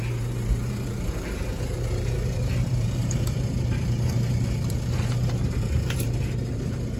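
A steady low mechanical hum, like a motor or idling engine, with a few faint clicks.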